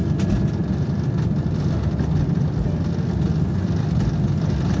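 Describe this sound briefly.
Inside a moving trolleybus: steady, low running hum and road noise.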